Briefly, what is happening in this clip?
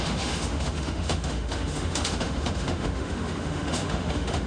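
Ship-to-shore container crane machinery heard from the operator's cab: a steady low rumble with scattered clicks and knocks as the trolley runs out over the ship and the spreader lowers down into the hold's cell guides.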